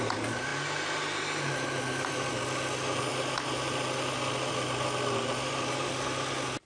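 Countertop blender running at full speed, blending a savoy cabbage smoothie. It is a steady motor hum whose pitch drops slightly about two seconds in, with three sharp ticks along the way, and it stops suddenly near the end.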